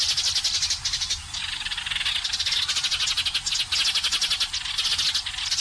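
A flock of Eurasian tree sparrows chattering: a loud, unbroken mass of rapid, overlapping chirps, the kind of recording played as a lure to draw sparrows in.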